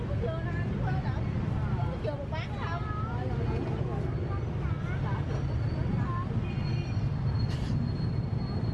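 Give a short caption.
Steady hum of busy street traffic, mostly motorbikes.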